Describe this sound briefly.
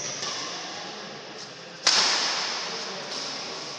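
Badminton rackets striking a shuttlecock during a doubles rally.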